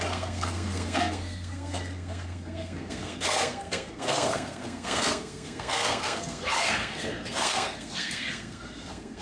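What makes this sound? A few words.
trowel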